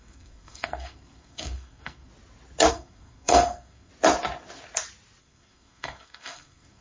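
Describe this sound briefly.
Slime being mixed by hand, giving irregular squishing clicks and crackles.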